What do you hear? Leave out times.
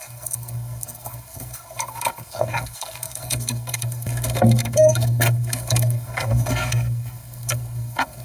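A scale RC crawler's brushed motor and drivetrain give a steady low hum as it creeps along, with many irregular small clicks and crackles.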